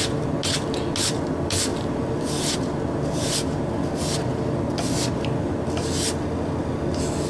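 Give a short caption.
A Tamahagane Japanese kitchen knife slicing a half apple into paper-thin slices, each cut a short crisp stroke.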